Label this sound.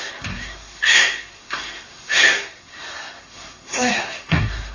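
breathing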